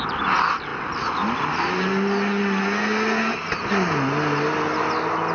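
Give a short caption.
A Mazda RX-7 FC's naturally aspirated 13B twin-rotor engine is accelerating through a tight course.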